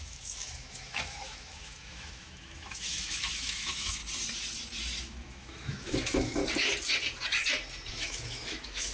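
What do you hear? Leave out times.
Cleaning sounds: a cloth rubbing and wiping over bathroom fixtures.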